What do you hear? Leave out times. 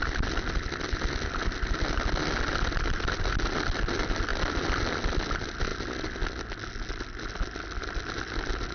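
Go-kart's small petrol engine running hard, heard from a camera mounted on the kart, with a heavy rumble from the kart's vibration. The sound eases off briefly a few times and swells again as the kart slows for corners and accelerates out.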